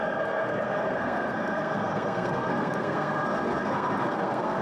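Steady engine sound from a radio-controlled model bus's sound module, running while its rear wheels spin in loose grit.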